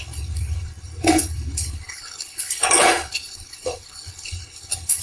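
A few short knocks and clinks of spoons against a frying pan and spice containers as salt and spices are added, the loudest about three seconds in, over a low hum that stops about two seconds in.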